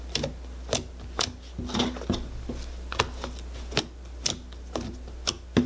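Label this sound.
slime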